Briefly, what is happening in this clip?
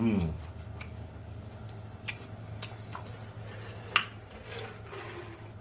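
Close-miked eating of mussels from the shell.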